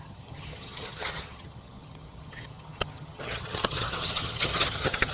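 Dry leaf litter crackling and rustling under hands on the forest floor, with a few sharp snaps. It is faint at first and grows louder and denser from about halfway in.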